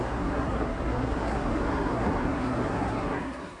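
Loud steady engine rumble with a constant low hum, dropping away sharply about three and a half seconds in.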